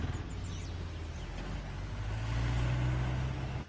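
Small three-wheeled goods carrier's engine running as it drives along the street, getting louder a couple of seconds in, then cut off abruptly just before the end.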